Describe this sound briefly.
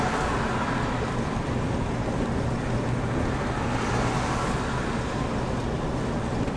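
Heavy motorhome driving: steady engine hum and road noise, swelling a few times.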